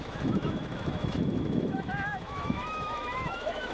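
Indistinct voices over a steady low rumble. In the second half a high-pitched voice calls out in long wavering tones.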